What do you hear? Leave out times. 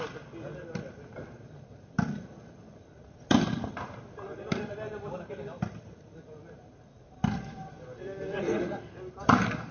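A volleyball being struck by hand over and over during rallies: many sharp smacks at irregular intervals, some in quick runs, over voices of players and onlookers calling out.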